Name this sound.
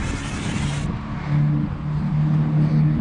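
vehicle engine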